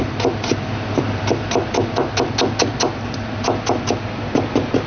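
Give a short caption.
Chef's knife slicing small bulbs into thin rings on a white plastic cutting board.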